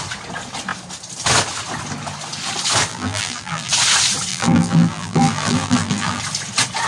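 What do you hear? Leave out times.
Laundry being washed by hand in a plastic basin: water sloshing and splashing.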